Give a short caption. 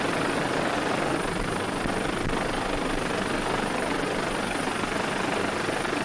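Helicopter in flight.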